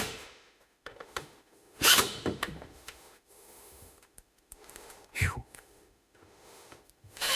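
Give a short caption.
Cordless DeWALT driver running coarse-thread drywall screws through metal door-hanging clips into a door jamb, in several short bursts with pauses between.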